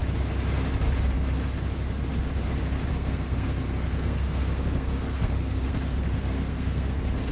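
Suburban diesel railcar running along the track, heard from inside the passenger car: a steady engine and wheel rumble with a low hum.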